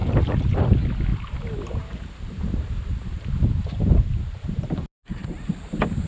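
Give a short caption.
Canoe paddling with wind buffeting the microphone, water sounds and a few sharp knocks.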